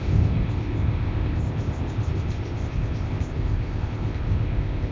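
Stylus nib scratching and tapping on the screen of a Wacom Cintiq 24 Pro pen display during brush strokes, with one sharp tap at the very start. A steady low background noise runs beneath.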